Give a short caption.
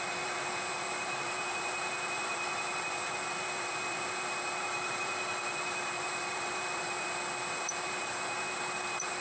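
A few sharp clicks.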